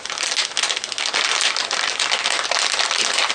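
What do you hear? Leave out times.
Crinkly packaging being handled.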